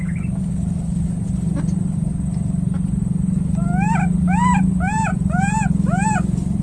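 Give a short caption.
Baby monkey giving short, high-pitched calls that each rise and fall in pitch.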